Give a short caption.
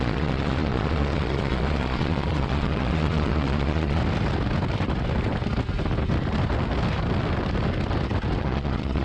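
A 2019 Yamaha R6 inline-four sportbike engine running at speed on track, under heavy wind rush on the camera microphone.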